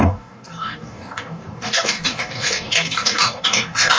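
A single short knock near the start, then a woman's soft whispering from about two seconds in.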